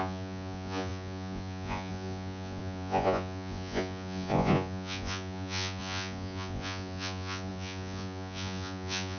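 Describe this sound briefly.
Paper towel rubbing paste wax along a hand saw's steel blade on a wooden bench: irregular swishing strokes, with a few sharper knocks.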